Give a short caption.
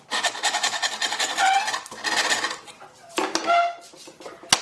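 Wooden frame saw cutting across a pine board by hand, in runs of quick back-and-forth strokes with short pauses between them.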